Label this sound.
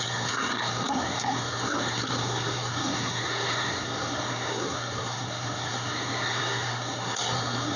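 liquid pouring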